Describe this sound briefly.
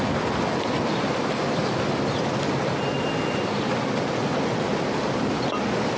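Steady rushing outdoor noise of wind.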